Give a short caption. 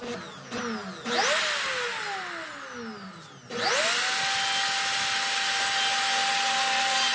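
A corded plunge router starts up with a quick rising whine and runs at a steady high pitch while cutting along the edge of a wooden board.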